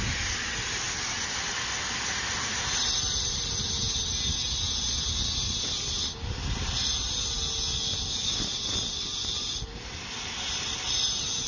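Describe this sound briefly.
Corded angle grinder running with its disc grinding against an overhead ceiling surface, a steady, loud grinding whine.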